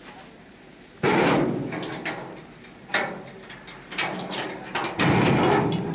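Metal clanking and rattling from the steel tailgate latches of a Tata Ace mini truck's cargo body being worked open by hand. There is a loud clank about half a second in, several lighter knocks, and a loud clank near the end.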